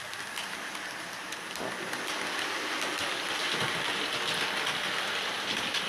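Hornby OO-gauge model GWR Castle Class locomotive running along the layout track: a steady whirring hiss with scattered sharp clicks, growing gradually louder as it comes closer.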